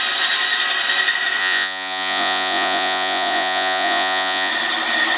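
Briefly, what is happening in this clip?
Small benchtop bandsaw running and cutting a thin piece of wood.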